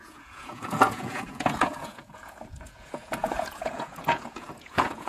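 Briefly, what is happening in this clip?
Water splashing with irregular knocks and rattles from a plastic-bottle-and-bamboo float trap being handled.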